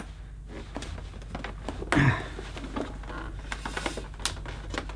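Irregular plastic clicks and knocks from hands working the hose connector of a Dyson DC11 canister vacuum, trying to release and pull the hose off; it proves tricky to remove.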